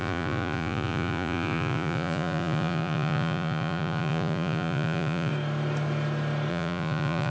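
Side-by-side UTV engine running as it drives, heard from inside the cab. The engine note rises about one and a half seconds in, holds steady, and drops back just before the end.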